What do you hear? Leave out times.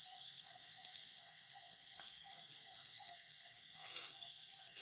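Crickets trilling steadily in a high, fast-pulsing chorus.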